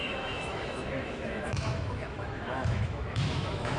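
A volleyball struck by hand in an indoor hall: a sharp serve contact about two seconds in, then two more quick hits about a second later as the ball is passed and set.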